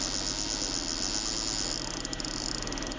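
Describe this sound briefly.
Boat engine running steadily at trolling speed, with the high whir of a manual downrigger's spool paying out cable as its weight is lowered about ten feet.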